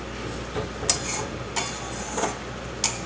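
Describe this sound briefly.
Spatula stirring thick tomato chutney in a stainless-steel kadai, scraping and knocking against the pan.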